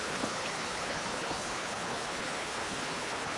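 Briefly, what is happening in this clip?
The Taurach, a snowy mountain stream, rushing over its rocky bed.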